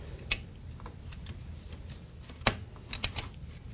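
A few separate clicks and taps as a metal spring clip is fitted onto a washer's plastic water pump and motor mounting plate. The sharpest click comes about two and a half seconds in, then a quick pair and one more near the end.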